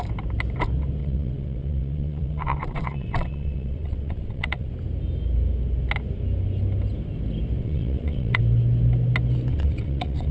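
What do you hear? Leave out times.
Scattered sharp clicks and taps over a steady low rumble: long-tailed macaques crowding round a GoPro on gravel, pawing and knocking its housing.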